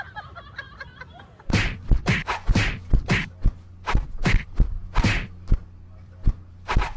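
A rapid, irregular run of sharp smacks, about two or three a second, from a cat swatting at a small dog that keeps jumping up at it.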